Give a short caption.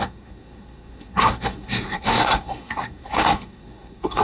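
Factory-wrapped product packaging being handled and opened by hand: short crinkling, scraping rustles of plastic wrap and cardboard.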